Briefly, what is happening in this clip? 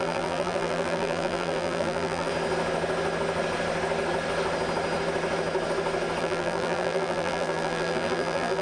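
Steady engine drone of the aircraft in flight, heard from on board: an even hum made of several constant tones.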